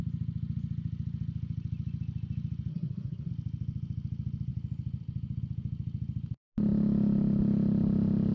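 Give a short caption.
Motorbike engine running steadily at cruising speed, heard from the rider's seat as a low, even hum.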